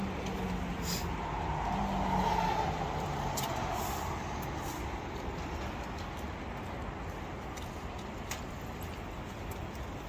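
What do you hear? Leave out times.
Steady low background rumble like traffic noise.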